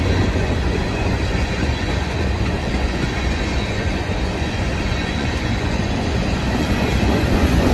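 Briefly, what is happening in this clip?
Freight cars of a Union Pacific manifest train, mostly covered hoppers, rolling past with a steady rumble and clatter of steel wheels on rail.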